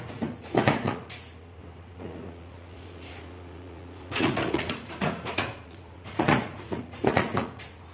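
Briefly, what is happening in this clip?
Semi-automatic wire cutting machine running through its cycle.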